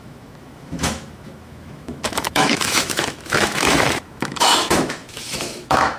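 Paper takeout bag crinkling and rustling as chicken wings are shaken out of it onto a plate, for about three seconds, then a small bowl set down on the table with a sharp knock near the end.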